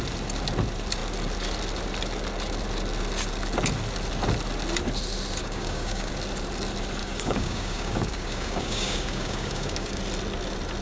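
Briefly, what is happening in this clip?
Heavy rain drumming on a car's roof and windscreen, heard from inside the car, with many sharp drop ticks.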